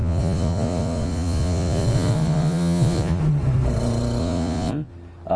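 1992 Honda Accord's engine on individual throttle bodies accelerating, heard from inside the cabin: the pitch climbs, drops at a gear change about three seconds in, then climbs again. It cuts off abruptly about five seconds in.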